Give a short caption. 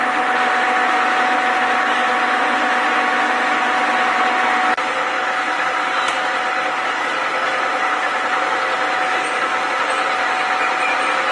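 Horizontal boring mill's rotary table being turned under power: a steady machine whine with several held tones.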